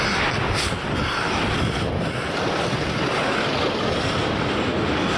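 Steady rush of wind on the microphone of a camera on a moving bicycle, over the rumble of city traffic with a bus close by.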